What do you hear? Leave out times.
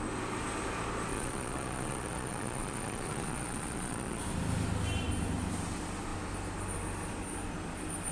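Inside a heavy truck's cab while driving slowly in town traffic: the diesel engine drones steadily, its low rumble swelling a few times, with road and traffic noise around it.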